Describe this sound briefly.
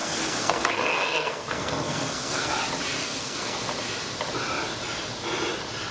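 Concept2 indoor rower's air flywheel whirring steadily during a hard interval piece.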